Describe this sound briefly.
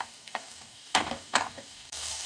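Wooden spatula scraping, pressing and turning thick moong dal paste around a nonstick kadai, in irregular scrapes and taps, over a soft sizzle of ghee as the dal is roasted for halwa.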